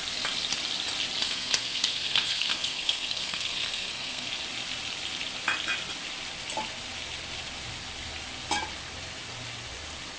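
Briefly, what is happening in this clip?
Wet masala paste sizzling and crackling in hot oil with cumin in a metal kadai.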